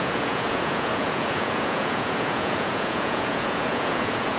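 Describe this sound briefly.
Fast mountain stream rushing over rocks in white water, a steady, unbroken rushing noise.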